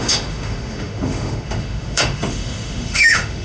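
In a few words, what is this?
clicks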